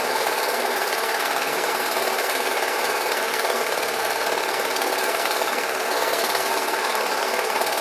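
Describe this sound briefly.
8 mm home-movie film projector running steadily, its motor and film mechanism making an even mechanical noise with no change.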